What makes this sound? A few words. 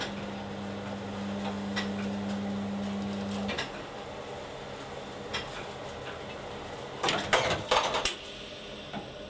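chip feeder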